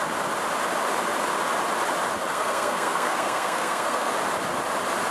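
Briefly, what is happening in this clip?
Tall waterfall falling down a rock gorge, heard close to its base: a loud, unbroken rush of water.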